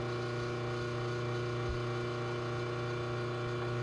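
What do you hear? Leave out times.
Steady electrical mains hum with a stack of even overtones, broken only by a few faint ticks.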